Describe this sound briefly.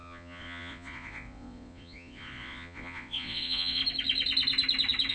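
Domestic canary singing: two short warbling phrases.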